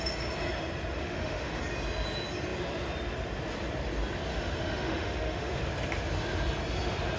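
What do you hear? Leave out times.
CSX freight train of autorack cars rolling steadily past a grade crossing: a continuous loud rumble of steel wheels on rail.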